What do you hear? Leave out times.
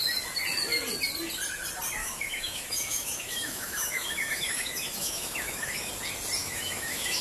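Many caged white-rumped shamas (murai batu) singing against each other at once: a dense, unbroken tangle of overlapping whistles, trills and chirps.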